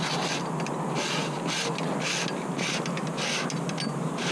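Footsteps on dry grass and fallen leaves, a short crunch about every half second.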